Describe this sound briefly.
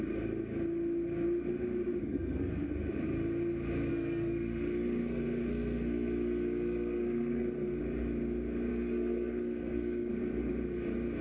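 Jet boat's engine running at steady speed, heard from on board: a constant drone that barely changes in pitch, over the rush of water.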